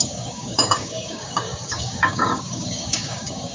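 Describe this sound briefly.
Scattered metallic clicks and knocks of a wrench working on the back of a rear drum brake's backing plate.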